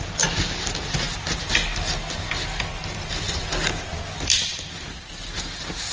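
Handling sounds from a 3D printer being assembled: a few sharp clicks and light taps as hands work on the printer's frame and wiring at the top of the gantry. The loudest click comes about four seconds in.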